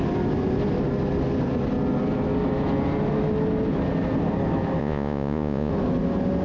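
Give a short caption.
Many sport-bike engines running together in a pack, several at once rising and falling in pitch as they rev and shift, over a constant low rumble.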